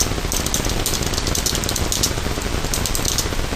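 Typing on a computer keyboard: quick, irregular runs of key clicks with short pauses between words.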